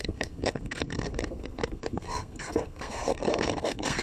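Irregular scrapes and knocks, several a second, with some rustling: handling noise from an air rifle and its scope-mounted camera as the rifle is lowered and moved.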